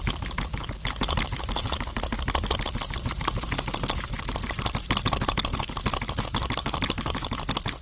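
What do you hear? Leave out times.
Small electric motor turning the tin-can drum of a model concrete mixer on a miniature tractor trailer, running with a steady, fast rattling buzz.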